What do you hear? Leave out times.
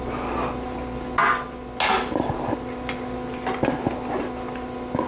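Scattered clicks and knocks of microphone hardware being handled and fitted to a boom arm and mic holder, over a steady low hum.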